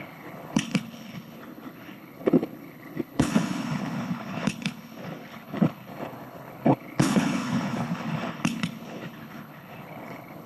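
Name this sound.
fireworks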